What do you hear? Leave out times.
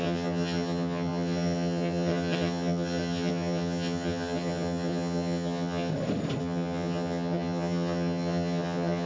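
Tatra T3S tram running, heard from the driver's cab.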